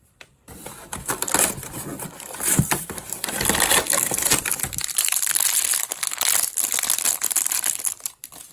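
A crinkly plastic blind bag holding a small toy figure, pulled from a cardboard calendar door and then crumpled and torn open by hand: dense, uneven crinkling and rustling that starts about half a second in and dies away just before the end.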